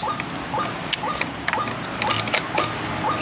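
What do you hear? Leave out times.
White-breasted waterhen call.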